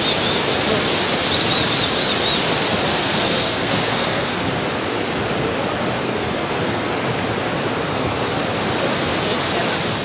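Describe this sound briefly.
Flood-swollen river rushing in spate, a steady roar of water.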